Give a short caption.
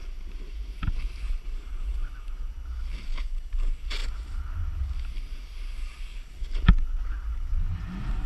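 Snowboard sliding and carving through powder snow: a steady hiss of the board and spraying snow over low wind rumble on the action-camera microphone, with scattered sharp knocks.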